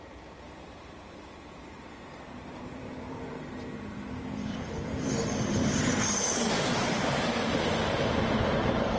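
Superconducting maglev train passing on its guideway: a rushing roar that builds from about two and a half seconds in, with a brief high whistle around four and a half seconds in, and stays loud over the last few seconds.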